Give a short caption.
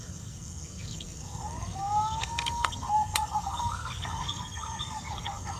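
Steady high-pitched insect drone with scattered small bird chirps.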